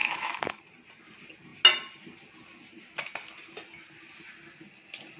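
Dried red chillies tipped from a steel bowl into a stainless steel mixer-grinder jar, rustling in briefly. About one and a half seconds in there is one loud ringing clink of steel on steel, followed by a few light taps.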